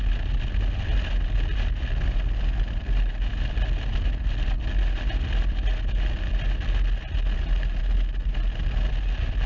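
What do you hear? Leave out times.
Harley motorcycle riding at highway speed: wind rumbling steadily over the camera microphone, with engine and road noise underneath.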